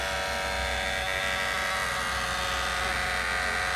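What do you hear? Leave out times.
Huina RC excavator's small electric motors whining steadily as the boom, arm and bucket work the dirt, the pitch wavering a little as the movements change.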